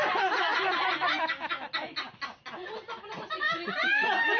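Several women laughing loudly together, their voices overlapping. The laughter dies down about one and a half seconds in and breaks out again near the end.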